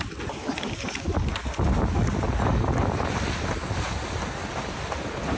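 Wind buffeting a handheld camera's microphone while running: a rushing, rumbling noise that gets louder about two seconds in.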